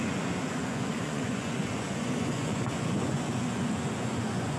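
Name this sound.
bus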